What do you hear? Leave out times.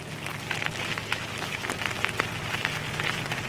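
A dense, even crackling hiss.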